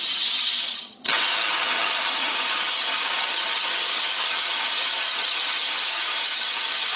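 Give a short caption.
Hand-held air plasma cutter cutting through sheet metal.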